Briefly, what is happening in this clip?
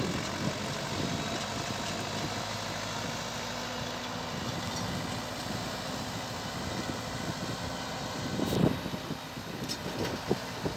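Farm tractor engine running steadily while it pulls a disc plough through dry, clodded soil, with irregular knocks and scraping from the discs.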